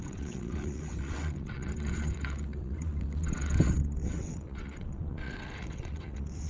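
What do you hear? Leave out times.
Fishing reel being cranked while a hooked steelhead is played, its gears and ratchet clicking, over a steady low rumble.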